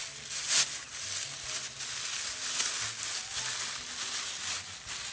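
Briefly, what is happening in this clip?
Thin plastic fruit-protection bag crinkling and crackling as hands handle it around a guava on the tree.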